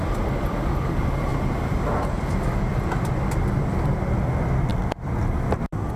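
Steady airliner cabin noise, a loud low rumble with hiss from the aircraft's ventilation and engines. It cuts out briefly twice near the end.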